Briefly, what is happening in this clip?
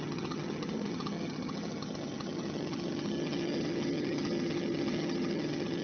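Solo 644 two-stroke chainsaw running at idle, with the metallic clatter of piston slap from a piston worn to 0.12 mm clearance in its cylinder.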